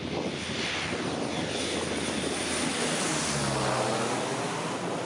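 Convair CV-580 air tanker's twin Allison 501 turboprops on a low pass, the propeller drone swelling to its loudest a little past halfway, then falling in pitch as the aircraft goes by.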